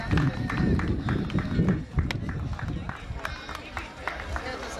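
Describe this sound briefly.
Indistinct talking, with a man speaking into a handheld microphone, over a steady low rumbling noise and scattered clicks.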